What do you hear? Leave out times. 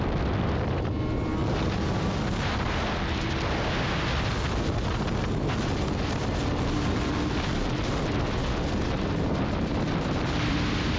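BMW S1000R inline-four engine running at freeway speed, buried under heavy wind rush on the microphone.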